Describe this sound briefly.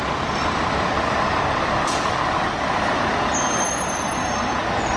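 Fire engine's diesel engine running loudly as the truck pulls out of its station, with a few short hisses of its air brakes.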